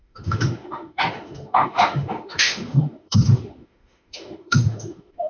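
Computer keyboard typing: an irregular run of short keystroke clatters, starting about half a second in and going on almost to the end.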